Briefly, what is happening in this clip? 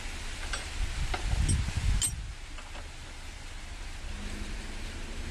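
A few sharp metal clicks and knocks from a hand tool worked on a water pump's fittings, over a steady low rumble.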